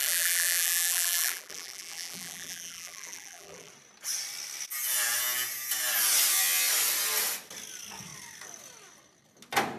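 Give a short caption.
Cordless angle grinder cutting through rusty sheet steel at a car's lower hinge pillar in several bursts.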